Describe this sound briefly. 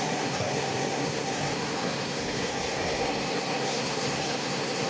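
CNC plasma cutter's arc hissing steadily as it cuts metal plate.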